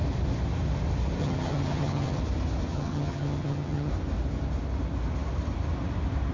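Freight train of autorack cars rolling past: a steady low rumble of steel wheels on the rails.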